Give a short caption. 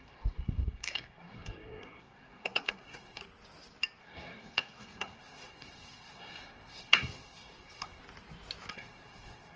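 Pliers twisting locking tie wire through drilled bolt heads on a spindle retaining flange: scattered sharp metallic clicks and ticks of the jaws and wire against the bolts, a few louder snaps among them.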